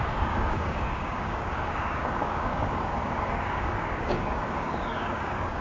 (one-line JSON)
{"title": "Levee Floodgate, Valley Park, Missouri, USA - Floodgate", "date": "2020-12-06 15:40:00", "description": "Recording from bridge of cars passing through floodgate of Valley Park Meramec Levee. Someone is mowing their lawn.", "latitude": "38.55", "longitude": "-90.47", "altitude": "129", "timezone": "America/Chicago"}